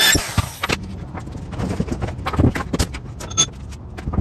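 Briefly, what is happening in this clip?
Electric drill, used to redrill too-shallow anchor holes in a concrete floor.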